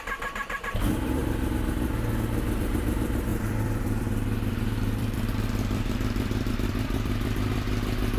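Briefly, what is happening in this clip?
Kawasaki Ninja ZX-10R inline-four motorcycle engine cold-started: a few faint clicks.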